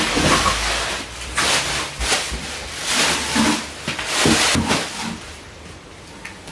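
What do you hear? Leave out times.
Belongings and cardboard boxes being picked up and moved about on the floor.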